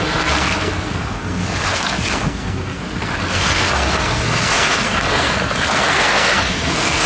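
Small waves breaking and washing up a sandy beach in gentle surges, the loudest wash coming a little before the end.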